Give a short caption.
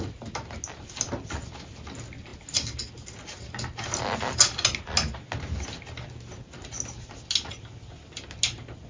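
Handling noise from wiring work on an electric scooter: wires and plastic connectors rubbing, scraping and clicking against the metal frame.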